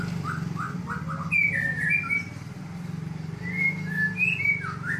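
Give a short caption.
White-rumped shama (murai batu) singing vigorously.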